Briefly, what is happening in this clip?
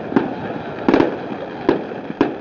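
Fireworks going off in quick, irregular succession.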